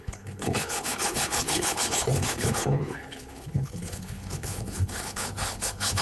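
Sand cloth scrubbing the end of a copper water pipe in quick, rhythmic back-and-forth strokes, with a short pause partway through. This cleans burrs and solder bumps off the pipe so a push-fit connector will seal.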